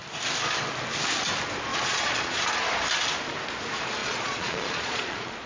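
Plastic trash bags and litter rustling and crinkling, with a broom scraping, as rubbish is gathered up into a sack; irregular crackles over a steady rustle, fading in at the start and out near the end.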